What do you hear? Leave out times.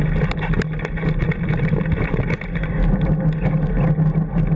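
Gary Fisher Cobia 29er mountain bike rolling fast downhill on a dirt trail, heard through a handlebar-mounted camera. Its knobby tyres make a steady loud rumble on dirt and gravel, mixed with wind on the microphone and scattered sharp knocks as the bike rattles over bumps.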